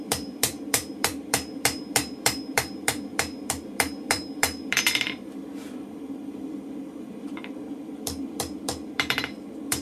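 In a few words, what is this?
hammer on anvil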